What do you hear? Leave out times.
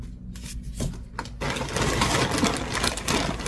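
Rustling and crinkling from yarn being handled and rummaged for.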